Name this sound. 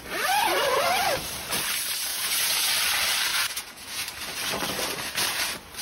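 zipper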